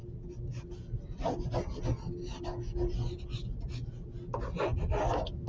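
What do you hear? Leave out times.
Graphite pencil drawing on a sheet of paper: irregular scratchy strokes.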